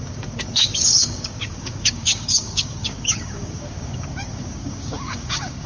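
Newborn macaque giving a quick series of sharp, high-pitched squeaks, some falling in pitch, then a few fainter ones near the end, while its mother handles it and pulls it to her.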